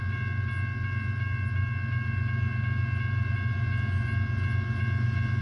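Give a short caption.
Grade-crossing warning bell ringing steadily while an intermodal freight train approaches, its diesel locomotive rumble growing louder.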